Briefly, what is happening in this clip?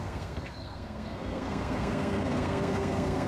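Road traffic noise.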